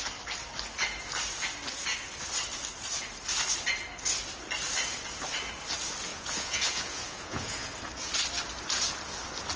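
Footsteps of a person walking at a steady pace on a stone-paved sidewalk, about two steps a second.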